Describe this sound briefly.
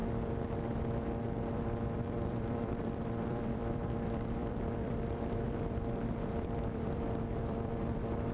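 Multiplex Cularis RC motor glider's electric motor and propeller running steadily, heard from on board, with a thin high whine above the hum and wind rushing past.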